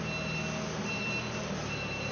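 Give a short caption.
Forklift engine running.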